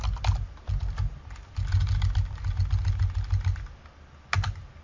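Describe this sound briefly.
Typing on a computer keyboard.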